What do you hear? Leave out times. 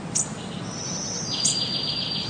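Looped birdsong.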